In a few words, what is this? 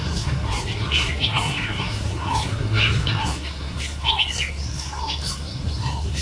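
birds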